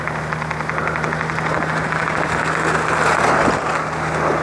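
Steady drone of a light propeller aircraft's engine, with rapid fluttering ticks over it that are strongest about midway.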